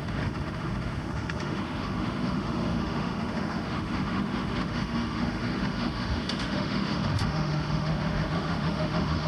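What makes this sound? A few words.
boat motor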